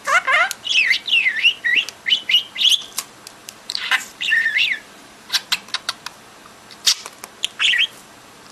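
Pet budgerigar chattering in quick, close chirps and gliding whistled notes, mixed with a few sharp clicks. The chatter stops about a second and a half before the end.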